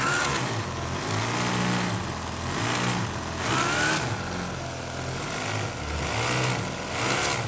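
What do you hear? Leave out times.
Toyan FS-V800 miniature four-stroke glow-plug V8 model engine running.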